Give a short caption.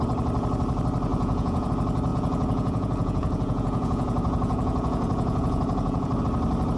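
Twin engines of a fiberglass outrigger boat running steadily at cruising speed while the boat is under way.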